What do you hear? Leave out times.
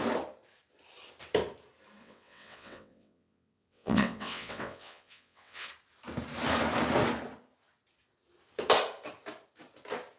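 Scraping strokes of a hand tool over a floor being tiled, rubbing across tile and mortar.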